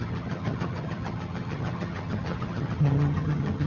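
Steady low background hum with faint, evenly spaced ticking. About three seconds in, a sudden click, after which a few low steady tones join the hum.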